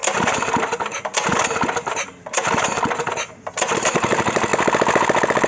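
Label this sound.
small engine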